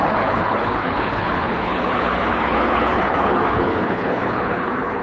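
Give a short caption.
A passing vehicle.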